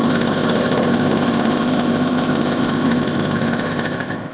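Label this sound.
machinery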